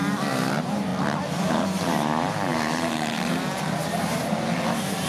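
Several motocross bikes racing past together, their engines revving hard with overlapping notes that rise and fall as the riders ease off and open the throttle through the corner.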